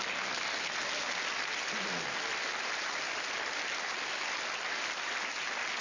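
Large theatre audience applauding, steady clapping throughout.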